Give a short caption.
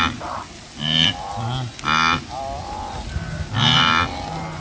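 A herd of wildebeest calling.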